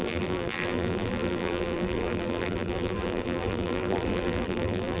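Front-loading laundry machine running with a steady electric motor hum, with a couple of light clicks from clothes being handled at the open drum.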